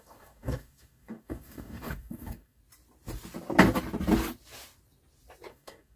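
Plastic toy helicopter being handled: scattered light knocks and rustles of plastic, with a louder bout of clatter about three and a half seconds in.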